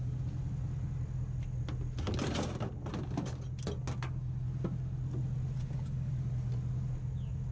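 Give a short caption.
Truck engine running with a steady low drone, with several short bursts of clicking and clattering over it.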